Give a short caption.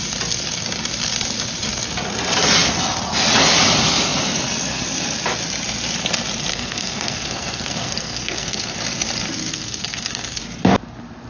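New York strip steak searing on the hot grates of a gas grill at over 400 °F, sizzling steadily.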